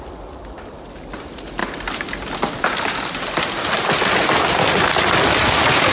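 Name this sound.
explosion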